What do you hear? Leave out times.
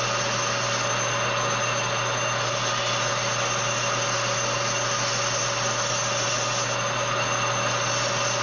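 Metal lathe running steadily, motor hum and spindle noise.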